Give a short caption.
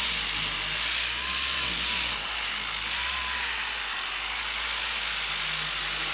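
Air-powered sander running continuously on body filler: a loud, steady hiss of exhaust air and abrasive, with a faint whine that wavers in pitch as the pad is worked across the panel.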